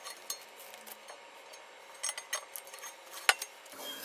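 Blue painter's tape being peeled off a painted cast-iron book press: faint crinkling and ticking of the tape, with one sharper click about three and a half seconds in.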